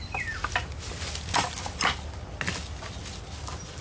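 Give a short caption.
Hand tool working wood.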